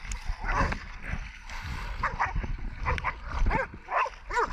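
Hog-hunting dogs barking and yelping in short, quick calls, most of them in the second half, over the low rumble of splashing through shallow swamp water.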